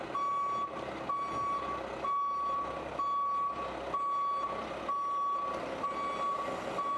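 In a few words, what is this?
truck backup alarm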